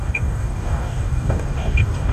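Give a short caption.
Low steady wind rumble on the microphone.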